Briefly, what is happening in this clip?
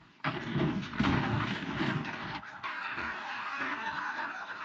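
A crowd of people laughing together, with a few knocks and clatters mixed in.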